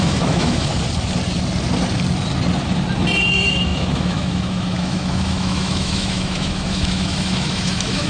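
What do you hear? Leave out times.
Motor grader's diesel engine running steadily in mixed road traffic.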